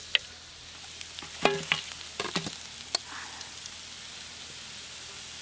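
Hot oil sizzling as oat-coated fish pieces deep-fry. A few sharp metallic clinks and knocks come about one and a half to two and a half seconds in, from the steel wire skimmer working over the pan.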